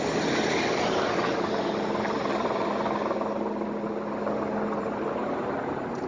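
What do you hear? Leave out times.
City street traffic with a helicopter flying overhead: a steady engine drone throughout.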